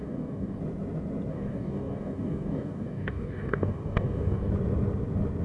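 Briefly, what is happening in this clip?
Steady drone of a turboprop airliner's engines and propellers heard from inside the cabin in flight, an even low hum with a few steady tones.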